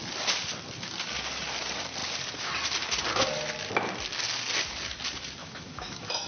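Baking paper crinkling and rustling as it is peeled off chilled tart dough and handled, with a few small clinks of kitchenware.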